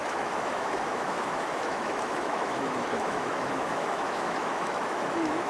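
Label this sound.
river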